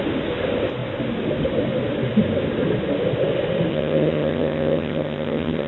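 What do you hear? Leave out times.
Underwater reef ambience picked up by a camera resting on the seabed: a steady, dense crackle of tiny clicks with no diver breathing or bubbles.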